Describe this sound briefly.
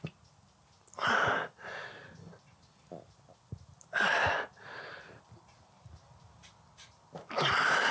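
A man breathing hard through a set of heavy barbell hip thrusts: a loud, forceful breath, often a breath out and back in.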